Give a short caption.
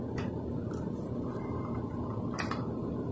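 Scattered clicks and clacks from a First Gear diecast front-loader garbage truck model as its parts are moved by hand and its front loader arms are raised. About a dozen short clicks.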